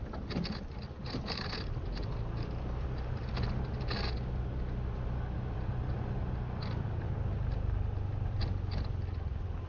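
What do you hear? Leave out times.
Honda ADV150 scooter's single-cylinder engine running steadily at low speed on a rough dirt trail, with scattered knocks and rattles as it rides over bumps.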